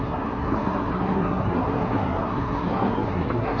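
Steady road traffic noise: cars and trucks passing on a busy multi-lane road, an even rushing hum. Near the end a station loudspeaker announcement begins.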